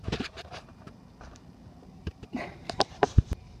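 Scattered knocks and clicks with faint rustling, the loudest a quick run of sharp knocks about three seconds in.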